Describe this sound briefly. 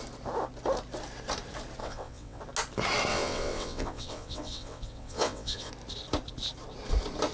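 Long screwdriver turning out a screw that holds the Macintosh Plus analog board to the chassis: scattered small clicks and scrapes of the tool.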